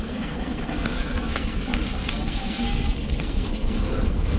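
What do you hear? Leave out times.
Wind rushing over the action-camera microphone and tyre noise from an InMotion V12 electric unicycle riding along a trail, with a faint hub-motor whine that rises and falls with speed.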